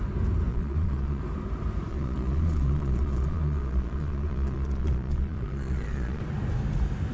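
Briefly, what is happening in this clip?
Steady low rumble of a car driving along a road, heard from inside the moving car.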